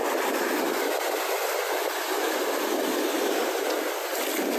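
Steady wash of sea surf with wind on the microphone, and a few light clicks near the end.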